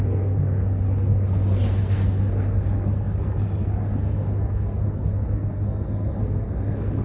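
Calm sea water lapping and washing against shoreline boulders, with a brief brighter splash about two seconds in, over a steady low rumble.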